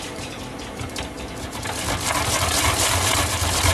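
Daikon radish rubbed quickly back and forth on a grater, a continuous rapid rasping scrape, softer at first and louder from about halfway through.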